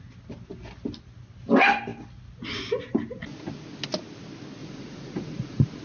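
A small puppy barking at its own reflection in a mirror: one sharp bark about one and a half seconds in, then a quieter one a second later.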